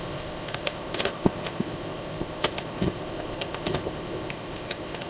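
Scattered light clicks of a computer mouse and keyboard as vertices are shift-click selected, at irregular intervals, over a faint steady low hum.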